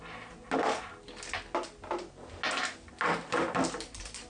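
Hard travel humidor case being opened and its contents handled: a series of sharp clicks and knocks, several in a few seconds, as the case is opened and items are taken out.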